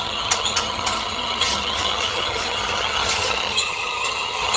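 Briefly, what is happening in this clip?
Scale RC truck's onboard sound module playing a diesel truck engine idling after start-up.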